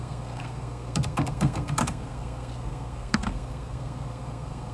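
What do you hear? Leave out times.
Computer keyboard typing: several short runs of keystrokes separated by pauses, over a faint steady electrical hum.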